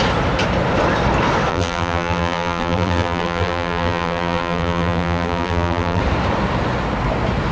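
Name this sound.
truck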